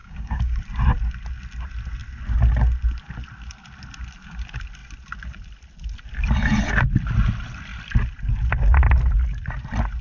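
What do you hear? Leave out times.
Underwater sound heard through a GoPro's waterproof housing: a low rumbling surge of choppy water, scattered with small sharp clicks and crackles.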